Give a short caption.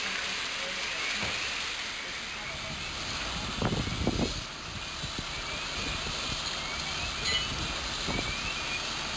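Steady rushing noise of a fire scene, fire-hose water jets and running fire engines, with a faint short chirp repeating throughout. A loud low rumble.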